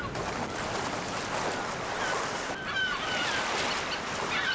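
A flock of gulls calling in short, squawking cries, with the calls coming thickest near the end, over a steady wash of sea noise.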